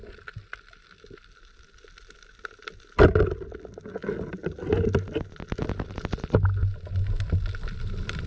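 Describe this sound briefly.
Underwater sound from a night spearfishing dive: a low rumble of moving water and gurgling, broken by a few sharp knocks.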